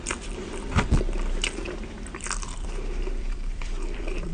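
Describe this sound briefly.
Close-miked biting and chewing of a flaky croissant filled with whipped cream, with many small crisp crackles from the pastry over soft wet mouth sounds.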